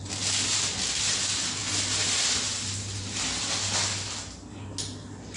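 Plastic wrapping crinkling and rustling as it is stripped off a folded metal light stand, followed by quieter handling of the stand with a single light click.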